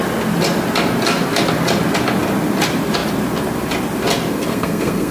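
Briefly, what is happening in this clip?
Irregular light clicks and ticks as a screwdriver works the terminal screws of MCBs in a plastic distribution board and the wires are handled.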